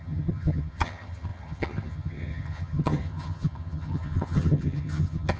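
Tennis ball struck by racquets in a rally on a hard court: a serve about half a second in, then three more sharp pops roughly a second or more apart, over a low rumble.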